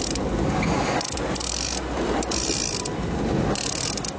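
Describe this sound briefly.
Line-counter trolling reel ratcheting under load while a king salmon is fought on wire line.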